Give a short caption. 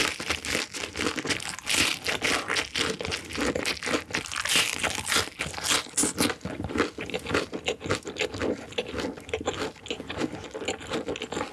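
Close-miked chewing and crunching of a mouthful of food: dense crisp crackles and wet clicks.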